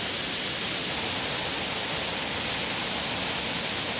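Steady rushing noise with no distinct events: outdoor riverside ambience.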